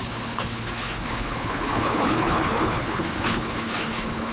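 Knife slicing through a grilled ostrich fillet on a bamboo cutting board: soft scraping that swells a little in the middle, with a few light clicks, over a low steady hum.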